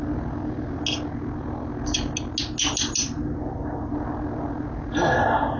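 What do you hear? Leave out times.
Kitchen knife clicking against a cutting board while cutting cooked chicken breast: a single click.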